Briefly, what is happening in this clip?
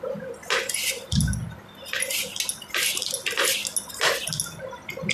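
Raw potato being sliced on a hand-held stainless steel slicer, pushed across the blade in a red plastic holder.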